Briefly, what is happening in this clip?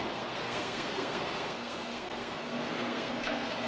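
Paper collating and wrapping line (Longford six-station collator feeding a Shanklin HS4 wrapper) running, with a loud, steady mechanical clatter.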